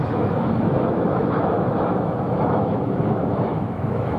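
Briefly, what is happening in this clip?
Airbus A380's jet engines, a steady loud roar.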